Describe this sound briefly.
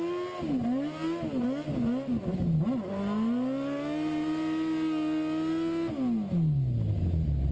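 Campagna T-Rex three-wheeler's engine revving hard during donuts.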